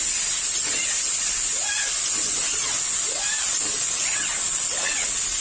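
Okra and potato pieces frying in hot oil in a metal kadai, giving a steady sizzling hiss as they are stirred.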